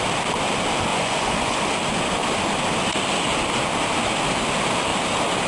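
Steady rushing of the Deschutes River running high, with one sharp click about two and a half seconds in.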